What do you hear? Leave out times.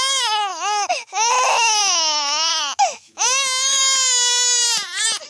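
Infant crying in about four long, loud cries in a row, each broken off by a short catch of breath, rising and falling in pitch: a hungry baby waiting for her bottle.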